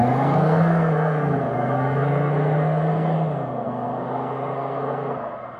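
A Volvo S60 D5's five-cylinder turbodiesel accelerates away. Its pitch rises in the first second, holds, and drops about three and a half seconds in as it shifts up, then the sound fades as the car pulls off into the distance.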